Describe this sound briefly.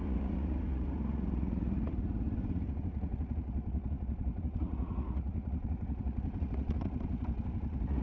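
Freshly rebuilt Kawasaki Brute Force 750 ATV's V-twin engine running under way.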